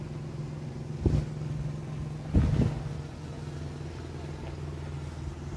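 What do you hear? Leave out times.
An engine running steadily at a low, even hum, with irregular thumps and knocks over it.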